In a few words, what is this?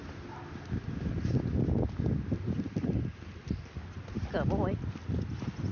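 footsteps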